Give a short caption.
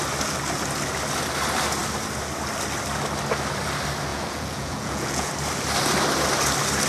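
Sea washing and wind buffeting the microphone.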